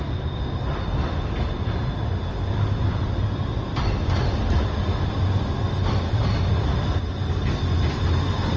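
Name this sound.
traffic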